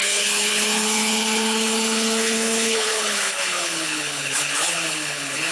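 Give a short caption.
Kreidler 50 cc single-cylinder two-stroke moped engine running hard on a roller dyno, held at a high, steady pitch.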